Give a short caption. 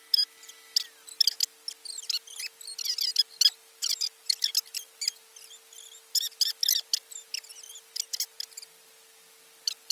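Irregular small clicks and ticks in quick bursts.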